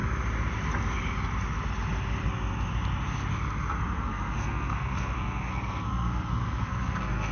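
Diesel engines of the tracked excavators and dump trucks at a sand-loading site running steadily, a low rumble.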